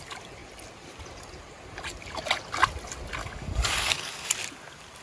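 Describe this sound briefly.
Shallow creek water trickling over stones, with a series of short splashes and sloshes as hands move through the water.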